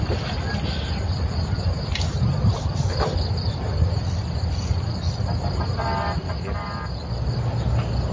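Insects trilling in a steady, high chorus over a low rumble, with a few faint clicks and a short rattling call about five and a half seconds in.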